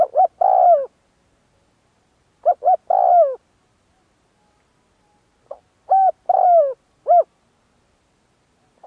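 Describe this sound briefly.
Spotted dove cooing.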